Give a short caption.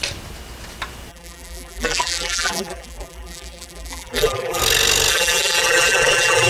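Scroll saw running, its blade cutting through thin plywood.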